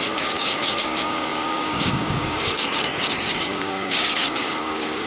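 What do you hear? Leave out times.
Gravity-feed air spray gun spraying finish onto a wooden stool in repeated short hissing bursts, the trigger pulled on and off many times.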